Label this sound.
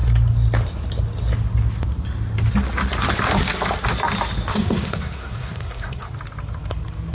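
pencil writing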